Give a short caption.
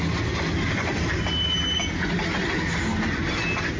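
Freight train of tank cars rolling past, a steady rumble of steel wheels on rail.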